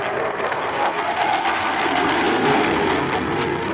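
F-16 fighter jet's engine heard in flight, a loud continuous jet roar. It swells with a crackle from about a second in and is loudest past the middle.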